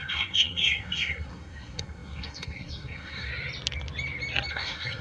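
Birds chirping faintly: a quick run of short chirps in the first second or so, and another from about halfway through.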